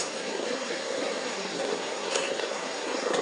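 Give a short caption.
Hand tools knocking on the parts of a stripped Suzuki 800cc engine: a handful of sharp metallic clinks.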